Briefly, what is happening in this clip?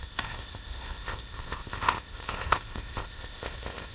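Wire-mesh snake trap wrapped in a plastic sack being handled: scattered small clicks and rustles, with a few sharper knocks.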